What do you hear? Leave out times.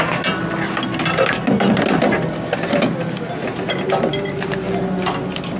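Handling noise from an MP6200 scanner-scale being fitted.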